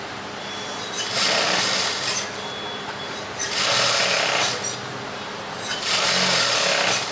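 Motor-driven sewing machine stitching lace trim onto a silk blouse edge, running in three short bursts of about a second each with pauses between.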